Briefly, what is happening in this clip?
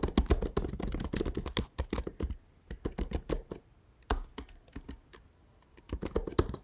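Typing on a computer keyboard.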